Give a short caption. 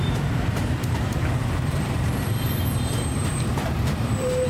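Street traffic of motorbikes and auto-rickshaws running close by: a steady low engine rumble with road noise.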